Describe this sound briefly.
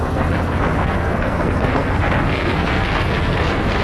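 Wind buffeting the microphone of a camera on a moving cruiser motorcycle, steady and loud, with the motorcycle's engine running low underneath.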